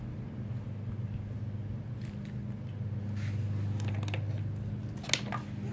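Light clicks and small handling noises of RC differential parts being moved about by hand, over a steady low hum; the sharpest click comes near the end.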